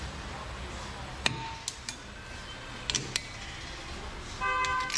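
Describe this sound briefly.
Sharp metallic clinks of a steel chuck key and tools against a brake lathe's three-jaw chuck as the jaws are set to barely touch the shaft, over a steady low shop hum.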